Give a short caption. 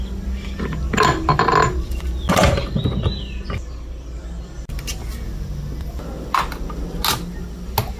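Metal engine parts being handled during a CG motorcycle engine teardown: scattered clinks and knocks of steel gears, shafts and tools against the aluminium crankcase.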